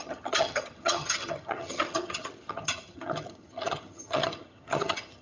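Scissor stabilizer jack on a tent camper being cranked down by hand with its rod crank: a steady mechanical clicking and rattling, about two clicks a second as the crank turns.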